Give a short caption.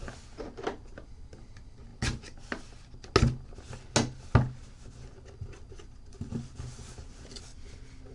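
Hands opening and handling a cardboard trading-card box: scattered taps, knocks and rustling.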